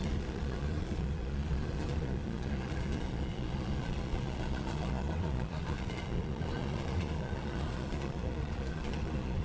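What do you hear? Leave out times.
Double-stack intermodal freight cars rolling past: loud, steady noise of steel wheels on rail, with a constant clickety-clack of wheels striking rail joints.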